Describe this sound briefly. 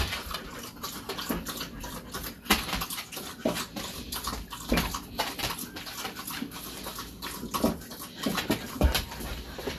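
A dog panting and sniffing as it searches, with many irregular short clicks and taps as it moves about.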